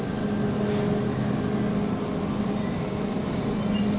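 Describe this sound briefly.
Steady low hum of supermarket refrigerated display cases, mixed with the rumble of a wire shopping cart being pushed along the floor.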